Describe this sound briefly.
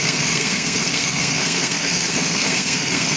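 Kitchen range hood fan running steadily over whole fish frying in hot oil in a nonstick pan, the oil sizzling under the drone.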